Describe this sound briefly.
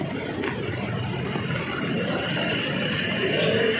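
Steady rumble of slow city traffic, with the engines of a motorcycle and a jeepney running close by.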